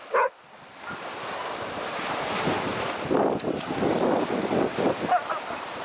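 Small waves washing onto a sandy shore, with wind buffeting the microphone. Two quick dog barks come right at the start.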